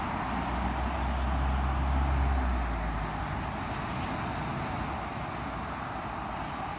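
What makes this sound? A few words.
traffic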